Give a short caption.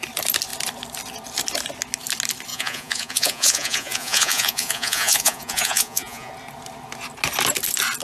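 Plastic surprise packets crinkling and tearing as they are pulled out of Play-Doh and torn open by hand. The crackles are irregular.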